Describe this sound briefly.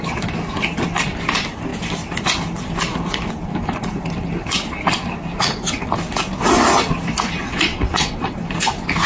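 Close-miked eating sounds.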